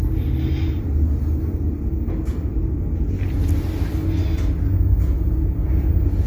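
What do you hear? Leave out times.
ZEMM passenger lift travelling upward, heard from inside the car: a steady low rumble with a faint hum.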